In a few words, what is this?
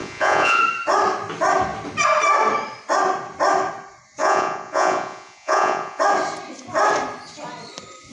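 dog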